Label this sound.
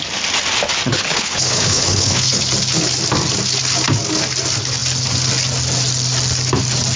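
water hose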